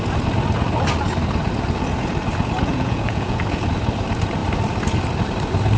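A vehicle engine running steadily at a distance, a low drone with some outdoor noise, growing louder near the end.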